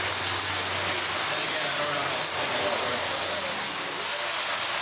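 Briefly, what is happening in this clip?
O scale model trains running on the layout's track: a steady, even running noise with a hiss, over the background chatter of a crowd.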